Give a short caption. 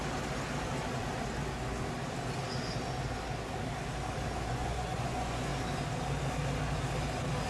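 Classic car engines running at a crawl as the cars roll past, a steady low engine note.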